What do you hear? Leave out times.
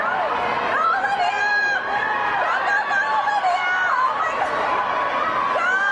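Crowd of spectators shouting and cheering on swimmers during a race, many voices overlapping at a steady, loud level in an indoor pool hall.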